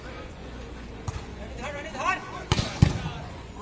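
A volleyball struck three times in a rally, short sharp slaps of hands and arms on the ball, the loudest near the end, with a player's shout between the hits.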